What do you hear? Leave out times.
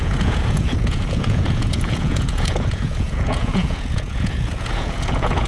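Mountain bike descending rough dirt singletrack at speed: steady wind buffeting on the camera microphone, with tyres rolling over dirt and the bike's frame and chain rattling and clattering over rocks and roots.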